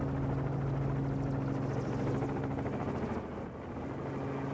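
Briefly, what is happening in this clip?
Light helicopter's engine and rotor heard from inside the cabin, a steady drone with several low steady tones.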